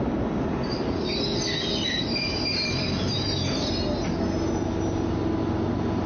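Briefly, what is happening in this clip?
Electric train running on the Izuhakone Railway Sunzu Line, heard from inside the car.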